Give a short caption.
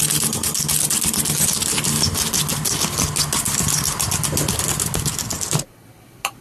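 Coffee beans clicking and rattling against one another as a wooden spoon pushes them around in epoxy resin.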